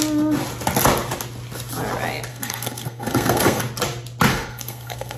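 A cardboard shipping box being opened: a knife slitting the packing tape and the flaps pulled apart, with scratchy cutting and tearing and a few sharp clicks and taps, the loudest about four seconds in. A short hummed note sounds near the start.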